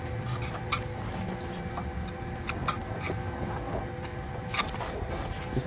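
Scattered light metallic clicks and taps from a T-handle hex driver and hand handling at a CNC router's mount during tramming adjustment, with three sharper clicks about a second, two and a half and four and a half seconds in. A faint steady hum lies underneath.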